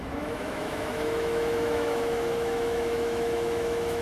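Desktop PC powering up for the first time with a Zalman Reserator 3 Max water cooler fitted: its cooling fans spin up, a whine rising in pitch for about a second and a half, then settle into a steady hum with a rush of air.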